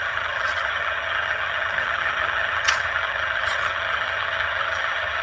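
Simulated engine idle from an Orlandoo D4L sound module, played through the tiny onboard speaker of a stationary micro RC crawler: a steady, thin idle sound with a few faint ticks.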